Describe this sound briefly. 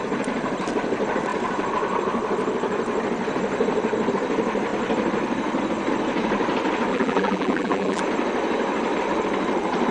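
KA 945, a New Zealand Railways KA-class steam locomotive, working a passenger train. Its exhaust and running gear grow steadily louder as it approaches.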